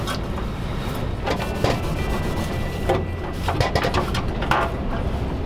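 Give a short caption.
A cloth rag wiping and scrubbing a stainless-steel stovetop, heard as a series of short, irregular rubbing strokes over a steady low rumble.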